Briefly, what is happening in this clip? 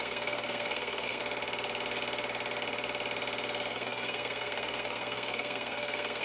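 Film projector running steadily: an even motor whir and mechanical clatter.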